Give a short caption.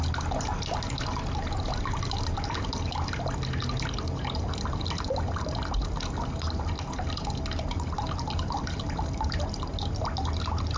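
Water trickling and dripping steadily, full of small splashes and drips.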